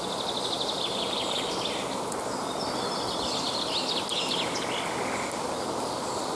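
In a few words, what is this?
songbird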